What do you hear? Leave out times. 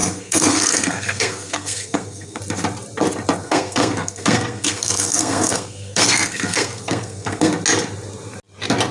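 Metal spoon scraping and clinking against a metal pot in irregular strokes, stirring thick rava kesari as freshly added sugar dissolves into it.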